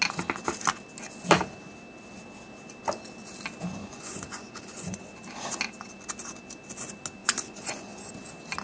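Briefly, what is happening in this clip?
Knife shaving green wood while carving a wooden spoon.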